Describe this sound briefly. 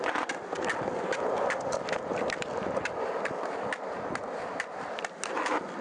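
Skateboard wheels rolling over a hard outdoor court, a steady rolling noise with frequent small clicks and knocks from the board and wheels.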